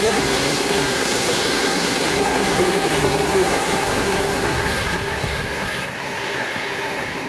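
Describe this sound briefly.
A train passing through the station on the main line.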